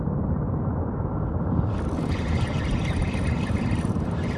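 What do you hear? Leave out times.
Steady low wind rumble on the microphone.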